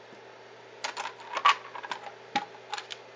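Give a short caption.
Removable steel flex plate being lifted off a delta 3D printer's bed: a scattered series of sharp, light metallic clicks and taps as the plate comes free and is handled, over a faint steady hum.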